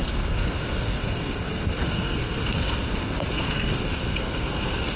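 Steady wind and water noise at the side of a small boat, with water churning against the hull, broken by a few sharp knocks, the loudest about three seconds in.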